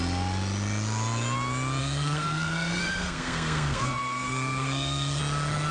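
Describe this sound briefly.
Cobalt SS engine with an Eaton TVS 1320 supercharger on a 2.9 pulley, heard at the intake, pulling slowly under boost.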